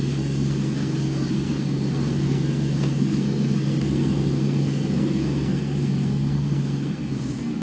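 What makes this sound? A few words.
engine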